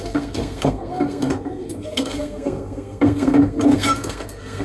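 Metal kitchen utensil knocking and scraping against a cooking pot while boiled spinach and tomatoes are strained and lifted out: scattered light clinks, with a louder cluster of clatter about three seconds in.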